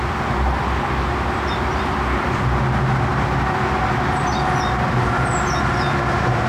berlin wall of sound, former deathstrip, mauerweg at harbour britz-ost, 07.09.2009
Germany